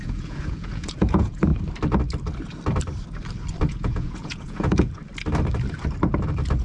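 Many short clicks and knocks from handling food, plates and plastic containers, over a steady low rumble of wind and water against a small wooden outrigger boat.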